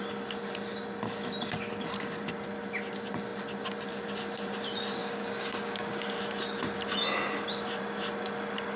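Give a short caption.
A steady low hum with scattered small clicks throughout, and faint, short high chirps of small birds calling now and then.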